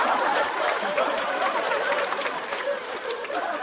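Studio audience laughing and clapping after a joke, with many overlapping chuckles and voices, fading gradually.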